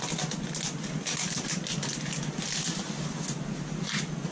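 Plastic cellophane packaging of a paper ephemera pack crinkling and crackling as it is handled and opened, in short irregular crackles, with the loudest about four seconds in.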